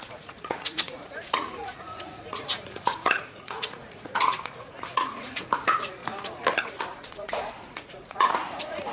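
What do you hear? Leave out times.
Pickleball paddles hitting a hard plastic ball, repeated sharp pocks at irregular intervals through the rally. Spectators murmur and chat in the background.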